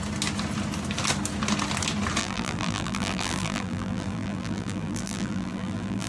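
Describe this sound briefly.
Plastic packaging and parchment paper crinkling and rustling in handling.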